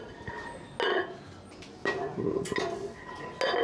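Steel gym weights clanking: five sharp metallic strikes about a second apart, each with a short ringing tone.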